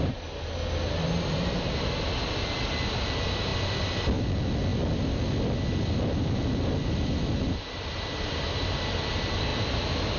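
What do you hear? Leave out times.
Jet engine of the Hellfire jet semi truck running loud and steady, heard from right underneath the truck.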